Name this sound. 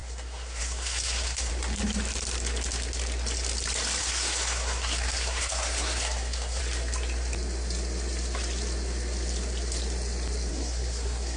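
pouring water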